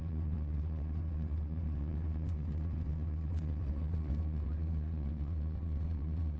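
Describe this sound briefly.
Steady, loud low rumble of a jet airliner's cabin in cruise or descent: engine and airflow noise, constant throughout.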